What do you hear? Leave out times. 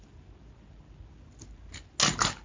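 Small metal cabinet hinges and hinge-built track links clinking and clattering as they are handled and set down on a table.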